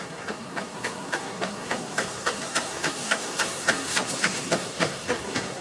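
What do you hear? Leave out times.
Vale of Rheidol 2-6-2T narrow-gauge steam locomotives nos. 7 and 8, double-heading a train.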